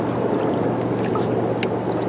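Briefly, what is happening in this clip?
Small waves lapping and splashing against a stone riverbank.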